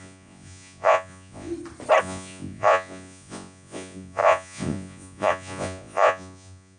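Dog barking: six short, sharp barks at uneven intervals.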